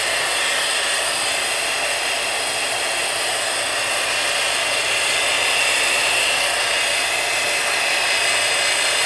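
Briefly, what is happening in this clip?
Steady mechanical whirring with hiss, unchanging throughout.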